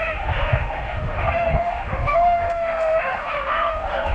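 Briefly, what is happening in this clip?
Pack of rabbit hounds baying together, many voices overlapping with no let-up, the sound of the dogs running a rabbit.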